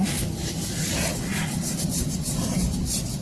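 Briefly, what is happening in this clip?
A hand scratching a pig's bristly coat, a quiet rasping rub.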